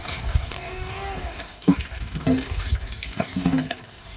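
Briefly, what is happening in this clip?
Water running from a tank tap into a metal pot.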